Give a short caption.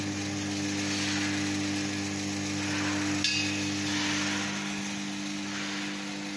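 A DH50-I screw oil press running: a steady electric hum from its motor and drive.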